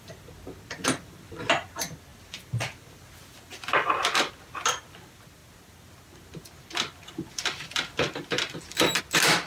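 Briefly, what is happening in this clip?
Sharp metallic clicks and knocks as engine parts and tools are handled.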